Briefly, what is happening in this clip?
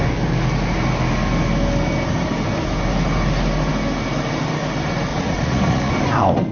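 CNC router axis drives (Nema 34 stepper motors with planetary gearboxes) whining steadily as the gantry traverses rapidly back to the zero point.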